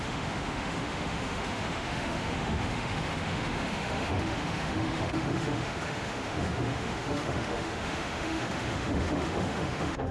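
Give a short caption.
Iron ore crushing and screening plant running: a loud, dense rumble of machinery and ore on the crushers, screens and conveyors.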